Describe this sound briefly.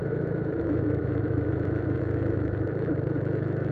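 Motorcycle engine running steadily while riding, with road noise.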